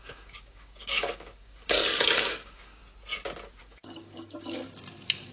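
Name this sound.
bowl, water tap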